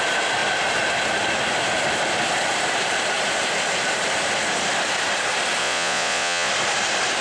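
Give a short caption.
Freight train hauled by a VL80K electric locomotive rolling past, wagon wheels clattering over the rails in a steady, loud rush.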